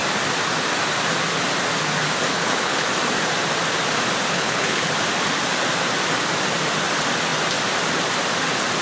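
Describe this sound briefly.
Heavy rain falling steadily, an even hiss that does not change, with faint scattered ticks of drops landing close by.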